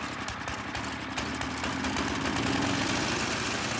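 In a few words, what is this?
snowblower engine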